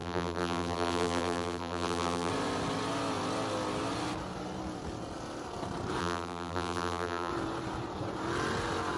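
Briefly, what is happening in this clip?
Race car engine heard from onboard at racing speed on a dirt track.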